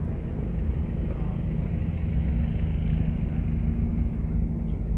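A vehicle engine idling close by: a steady low rumble with an even hum that does not rise or fall.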